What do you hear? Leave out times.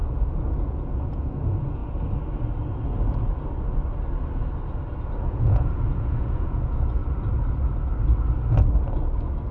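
Steady road and engine noise of a car driving at highway speed.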